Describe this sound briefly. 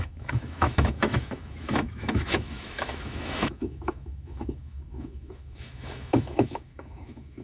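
Scattered clicks, taps and knocks of plastic interior trim being handled as the Jeep Cherokee's center console is unscrewed and worked loose.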